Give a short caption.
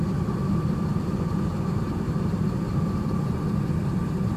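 A steady, unbroken machine hum, strongest in the low range, with a thin steady whine above it.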